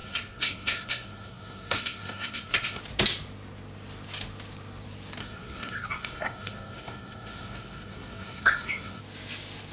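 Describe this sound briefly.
Two-and-a-half-week-old whippet puppies squeaking and whimpering as they wrestle, in short bursts of quick high squeaks.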